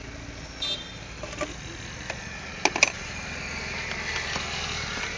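A metal hand tool clicking and clinking against the clutch cylinder fittings under a Mahindra Scorpio's bonnet, a few sharp clicks with a short metallic ring at one of them. Steady vehicle and traffic noise runs underneath and swells a little near the end.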